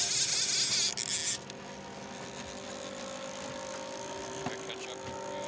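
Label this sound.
outboard motor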